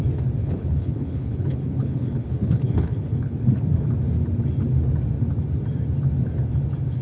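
Steady low rumble of a car driving on a city road, heard from inside the cabin: engine and tyre noise, with a few faint scattered ticks.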